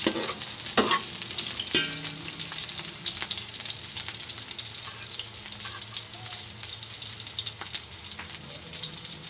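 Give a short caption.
Sliced garlic and onion sizzling in hot oil in a stainless steel wok, with a metal ladle stirring and scraping against the pan in quick clinks.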